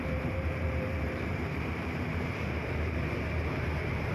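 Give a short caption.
Vehicle ferry's engine running steadily under way, a constant low rumble with water and air noise over it.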